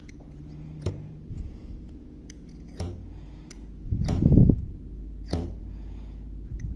Sound effects > Human sounds and actions
20250511 1617 cutlery 3 phone microphone
atmophere, recording